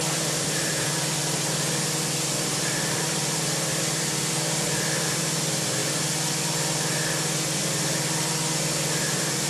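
CNC milling machine running, its spindle driving a fine end mill through a metal plate: a steady machine hum and hiss, with a faint higher note coming back about every two seconds.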